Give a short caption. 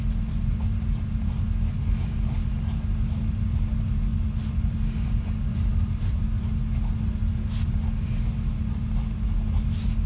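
Pencil scratching on sketchbook paper in many quick, short strokes as a scene is sketched, over a steady low hum.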